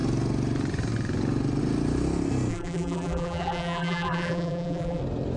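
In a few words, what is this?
quad bike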